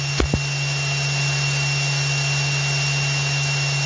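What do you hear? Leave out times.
Single-engine light aircraft's piston engine idling on the ground during shutdown, heard as a steady low hum with a thin high whine.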